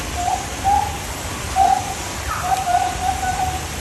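An animal hooting: short, steady-pitched hoots at irregular intervals, with a quick run of four or five together about two and a half seconds in, over a steady low background hum.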